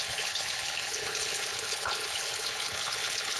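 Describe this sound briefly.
Beef sausage rissoles sizzling and crackling in hot vegetable oil in a frying pan as they are laid in: a steady sizzle with many small pops, the sign that the oil is hot enough for frying.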